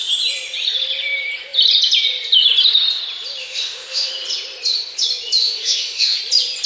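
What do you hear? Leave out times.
Many birds chirping and singing at once: a dense, unbroken chorus of rapid, high, overlapping notes and trills.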